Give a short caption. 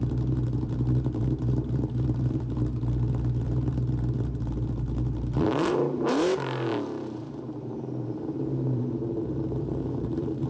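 Cammed 2004 Ford Mustang SVT Cobra's supercharged 4.6-litre V8, with longtube headers, an off-road H-pipe and a Borla Stinger catback, idling warm through its exhaust.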